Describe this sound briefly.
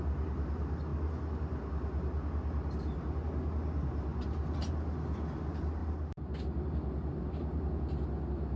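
Steady low drone inside the cabin of a Swiss Airbus A340-300 airliner, engine and airflow noise with most of its weight in the deep bass.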